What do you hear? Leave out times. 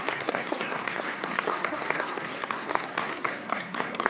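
Audience applauding, a dense patter of hand claps with some sharp, close claps among them.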